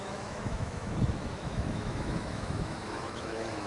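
Cuta-Copter Trident T5K fishing drone's rotors whirring as it descends and touches down on a landing pad, with low gusty rumbles on the microphone; the whir drops away right at the end as the motors stop.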